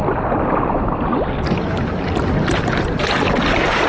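Water splashing and rushing along a longboard surfboard as it moves through the sea, becoming busier, with sharp splashy crackles, from a little before halfway through.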